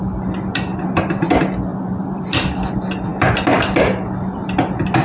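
Irregular sharp metallic clicks and clinks, with a louder cluster about halfway through, as a Cone Engineering shorty muffler is pushed and twisted onto a motorcycle's exhaust pipe. It is a tight fit that will not slide on.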